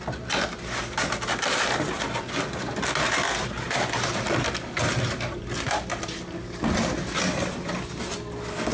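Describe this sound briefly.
Corrugated cardboard being handled as display trays and center supports are folded and fitted together.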